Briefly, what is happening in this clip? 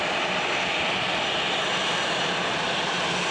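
Twin-engine Airbus A320-family jet airliner taxiing, its turbofan engines giving a loud, steady whine and rush with no spool-up.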